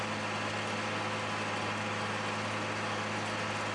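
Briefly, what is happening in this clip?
John Deere 8100 tractor's six-cylinder diesel running steadily while pulling a John Deere 946 MoCo discbine through standing hay, heard from inside the cab.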